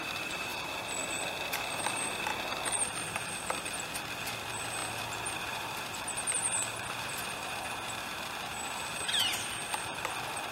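Steady high whine of a camera lens's image stabilizer, with scattered knocks of a pileated woodpecker pecking at Douglas fir bark. Faint high chirps come and go, and a short falling whistle sounds near the end.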